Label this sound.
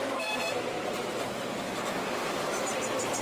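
traffic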